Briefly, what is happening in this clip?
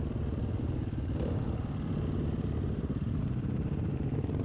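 Dirt bike engine running under way on a paved road, heard from the rider's own bike, its pitch rising and falling with the throttle several times.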